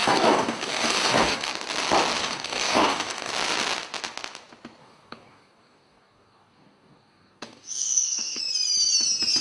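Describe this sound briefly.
Black Cat Centurion 105-shot single-ignition firework cake firing.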